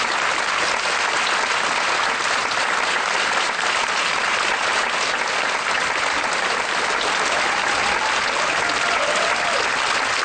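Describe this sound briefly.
Large theatre audience applauding steadily, a dense, even sound of many hands clapping.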